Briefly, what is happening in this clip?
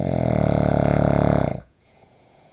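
A person snoring rhythmically.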